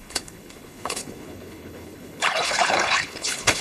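A short rush of splashing water about two and a half seconds in, lasting under a second, after a couple of faint clicks.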